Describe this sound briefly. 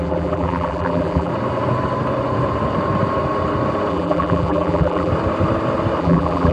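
Sur-Ron X electric dirt bike riding on pavement.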